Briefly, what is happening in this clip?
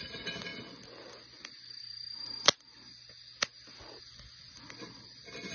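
Chestnuts roasting: scattered sharp pops and cracks, several short bursts of rustling and crackling, over a steady high insect chirring.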